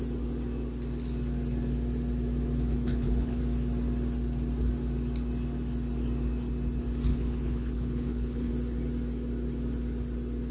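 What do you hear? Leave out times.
Steady low electrical hum of a running appliance or motor.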